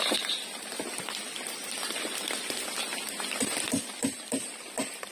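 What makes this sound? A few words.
stick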